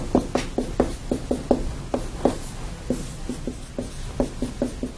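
Marker drawing on a whiteboard: a quick run of short strokes and taps, several a second.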